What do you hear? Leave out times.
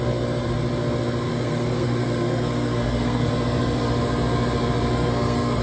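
Trane chiller running.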